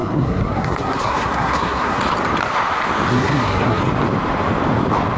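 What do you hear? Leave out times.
Ice skate blades gliding and scraping on rink ice, heard as a steady rushing noise on a helmet-mounted microphone.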